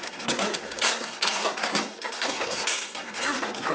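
Bonzini foosball table in play: the ball and the players' figures and rods knocking and clacking in quick, irregular hits.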